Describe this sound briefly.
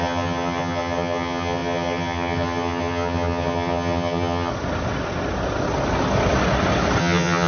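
Semi-truck diesel engine idling steadily, heard close to the open engine bay.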